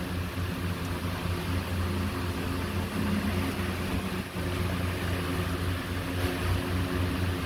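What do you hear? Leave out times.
A steady low mechanical hum, a deep drone with no break.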